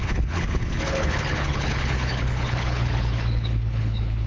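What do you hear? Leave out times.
Classic Triumph sports car on the move, heard from the car: a steady engine drone under wind and road noise.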